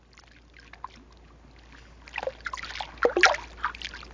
Saint-Martin-de-Boscherville, France - River bank
On the river embankment, the soft sound of the water flowing.
18 September